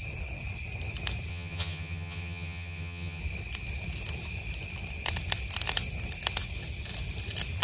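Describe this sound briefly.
Wood campfire crackling and popping.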